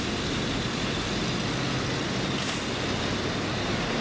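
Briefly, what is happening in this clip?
Road traffic noise at an airport arrivals kerb: vehicles idling and moving, a steady rushing hiss.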